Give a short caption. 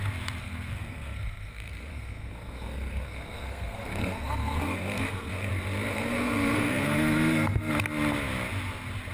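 Motocross bike engine heard from a camera mounted on the bike.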